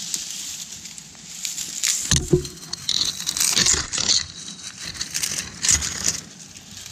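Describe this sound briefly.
Dry twigs and brush crackling, snapping and rustling as they are handled and dropped into a sand fire pit for kindling. They come in several short bursts of crackles.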